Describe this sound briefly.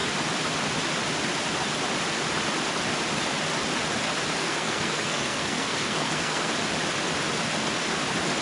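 Steady, even rush of water from a tall, narrow waterfall and the stream below it.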